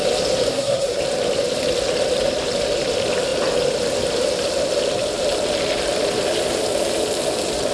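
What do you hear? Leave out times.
Batter-coated pork pieces deep-frying in a wok of hot oil, a steady sizzle over the constant roar of a gas wok burner.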